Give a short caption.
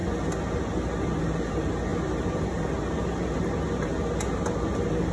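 Steady hum and whir of equipment cooling fans and air handling in a telephone switching room, with a few faint light ticks from hand work on the metal fan tray.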